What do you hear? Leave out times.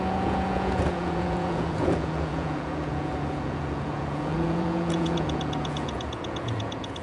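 A Nissan car's engine and road noise heard from inside the cabin while driving.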